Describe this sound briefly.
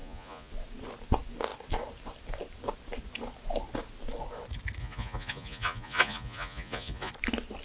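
Close-miked biting and chewing of a nut-studded financier, with irregular crisp crunches as the nuts break.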